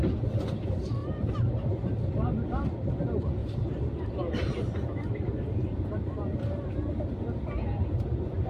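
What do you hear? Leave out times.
Moving passenger train heard from inside the coach: a steady low rumble of wheels on rails with scattered short clicks, and voices chattering in the background.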